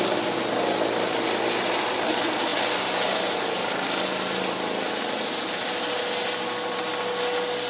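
ADAC rescue helicopter with a fenestron tail climbing away after take-off: a steady turbine and rotor noise that slowly fades as it gains height.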